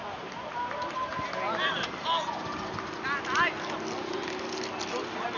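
Distant voices of players and sideline onlookers: scattered shouted calls and chatter, with a few short high-pitched calls in the middle.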